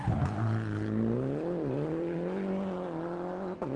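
Rally car's engine at high revs as the car takes a hairpin. Its pitch drops sharply near the start, dips again about one and a half seconds in, then holds steady, with one short sharp crack about three and a half seconds in.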